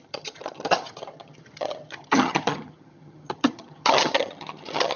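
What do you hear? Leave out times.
Irregular hard plastic clacks and knocks as small toy plastic bins are gripped and lifted with a reacher-grabber and bumped against a larger plastic bin.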